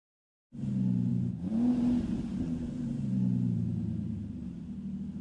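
Car engine starting up suddenly and revving, its pitch rising briefly about one and a half seconds in, then running steadily before fading out at the end.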